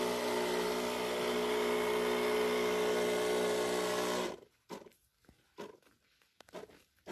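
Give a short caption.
Battery-powered backpack sprayer's pump motor humming steadily while spraying.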